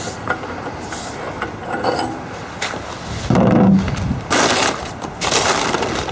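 Handling noise: faint clicks and rustling, then a loud thump about three seconds in and a few shorter noisy bursts, as a person climbs onto a riding mower's seat.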